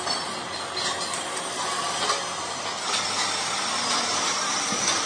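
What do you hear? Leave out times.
Large engine lathe running steadily, spinning a rough differential case casting in its four-jaw chuck, with a few short clicks.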